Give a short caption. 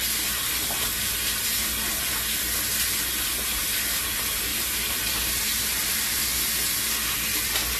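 Salon shampoo-basin spray hose running steadily, water hissing onto a client's hair and into the basin as the hair is rinsed.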